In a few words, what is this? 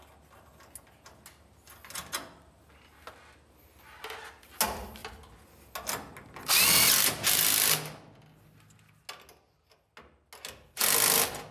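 cordless drill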